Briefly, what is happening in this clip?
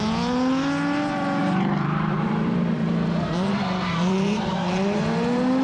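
Drift cars sliding around a track, their engines revving up and falling back again and again, with tyres squealing and skidding over a constant loud rush.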